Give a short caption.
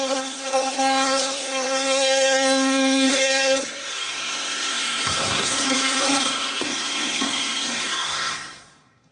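Oscillating multi-tool cutting an outlet-box opening in a kitchen cabinet panel: a steady buzzing whine with a rough cutting noise.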